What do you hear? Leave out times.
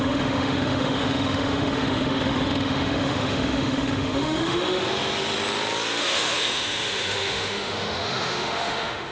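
Loud race car engines idling and revving.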